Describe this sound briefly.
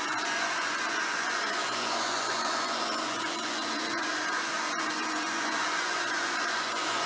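Hoover Elite 600 upright vacuum cleaner, with a 6-amp motor, nine-blade fan and dual-row bristle brush roll, running steadily as it is pushed over carpet: a loud, even motor whine and airflow hiss with a few held hum tones.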